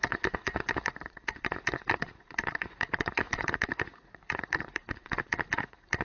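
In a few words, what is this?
mountain bike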